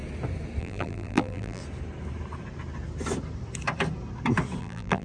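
A few sharp clicks and knocks of a car hood being unlatched, raised and propped open on its rod, over a low steady rumble.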